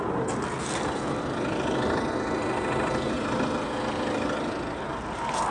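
Steady vehicle rumble mixed with outdoor background noise, with a few faint knocks.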